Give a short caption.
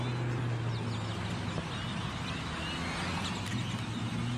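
A motor vehicle engine running steadily.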